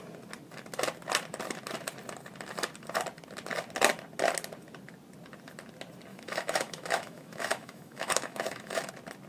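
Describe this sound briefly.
Plastic 3x3 Rubik's Cube being turned fast during a speed solve: rapid clicking and clacking of the layers, in quick bursts of turns with short pauses between them.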